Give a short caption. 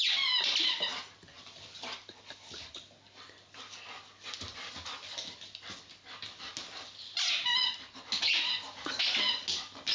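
A dog chewing a squeaky toy.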